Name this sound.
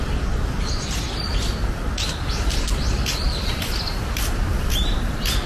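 bird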